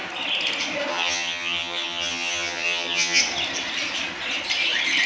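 A flock of caged lovebirds chattering: many quick, overlapping high chirps and squeaks, with no pause.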